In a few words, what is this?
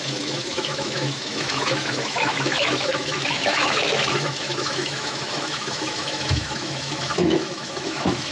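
running water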